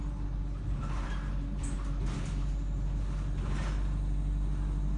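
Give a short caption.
Alexander Dennis Enviro200 single-deck bus heard from inside the saloon, its engine and automatic gearbox pulling hard.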